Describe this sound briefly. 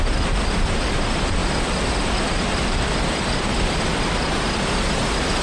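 Open-field ambience: a faint, steady pulsing chirr of field insects over a soft hiss of wind through grass.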